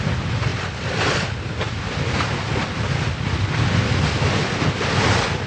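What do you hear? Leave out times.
Wind buffeting the microphone over the rush of sea water along the hull of a sailing catamaran under way, swelling and easing.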